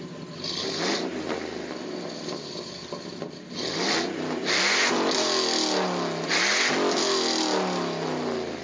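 A car engine revving several times, its pitch climbing and falling, loudest in the second half.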